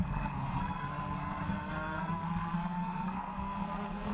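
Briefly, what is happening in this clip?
Rotax Max Senior 125 cc single-cylinder two-stroke kart engine at racing revs.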